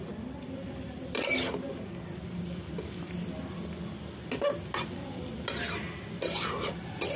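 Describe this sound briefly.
A metal spatula scraping and clinking against a metal kadhai as a thick dried-jujube and okra masala is stirred. There are scattered sharp clinks.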